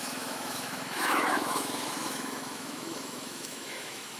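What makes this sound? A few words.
engine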